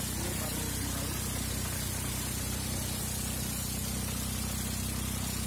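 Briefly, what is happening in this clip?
Engine-driven corn sheller running steadily: a constant low engine hum under a loud, even hiss of kernels and chaff being thrown out of the machine.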